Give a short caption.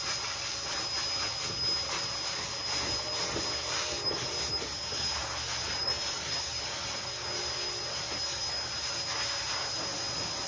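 Vacuum-type electric motor running steadily through a hose held to a husky's coat during grooming: a continuous rush of air with a steady high whine.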